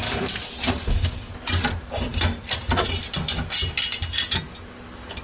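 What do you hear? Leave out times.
Metal clinks, clanks and rattles of a floor shifter assembly being handled and pushed up into a hole cut in a car's floor. The clatter comes in irregular bursts over a low steady hum.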